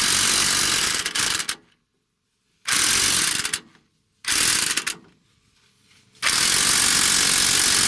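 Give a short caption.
Electric impact wrench hammering in five bursts through wobble and U-joint extensions on a rusted 18 mm caliper bracket bolt.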